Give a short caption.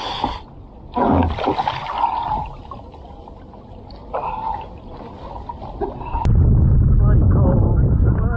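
Water sloshing and splashing against a sea kayak's hull as a swimmer in a drysuit works through a paddle float self-rescue, hooking a heel into the cockpit and hauling himself up onto the back deck.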